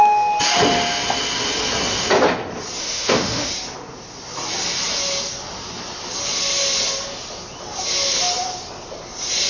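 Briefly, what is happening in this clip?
Electric commuter train with a loud hiss of compressed air.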